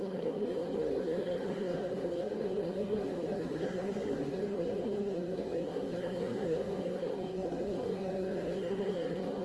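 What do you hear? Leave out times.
Homemade single-burner fire brick forge running with a steady, even rush of burner flame while steel blades heat for annealing.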